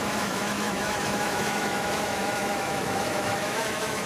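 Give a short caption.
Quadcopter drone carrying a baited fishing line.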